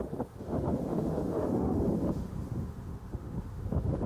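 Gusty wind buffeting the microphone, with tall reeds rustling; the gusts are strongest about two seconds in.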